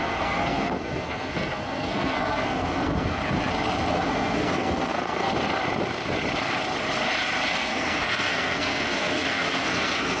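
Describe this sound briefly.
Airbus H135 twin-turbine helicopter at lift-off power, rising into a hover and climbing away. A steady turbine whine sits over the noise of the main rotor and the Fenestron tail rotor.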